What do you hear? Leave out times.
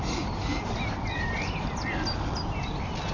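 Small birds chirping and twittering over a steady low outdoor hiss, with a few soft clicks.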